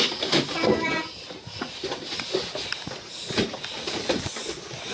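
Hollow plastic panels knocking and clicking against each other as they are fitted together: a string of scattered sharp knocks, the loudest just after the start, about a second in and near the end.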